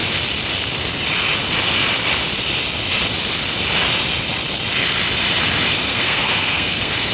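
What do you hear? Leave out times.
Oxy-acetylene welding torch flame hissing steadily while filler rod is melted into a steel T-joint.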